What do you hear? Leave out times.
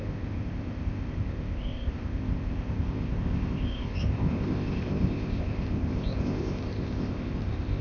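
A steady low rumbling background noise.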